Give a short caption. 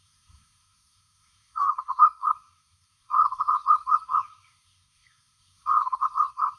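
Zebra dove (merbuk) cooing.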